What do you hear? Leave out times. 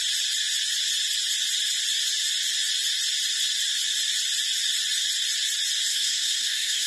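A steady, high-pitched hiss that holds at one level and never changes.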